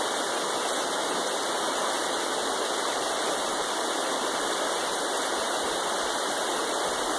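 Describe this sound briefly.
Shallow, fast river running over rocks in riffles: a steady rush of water.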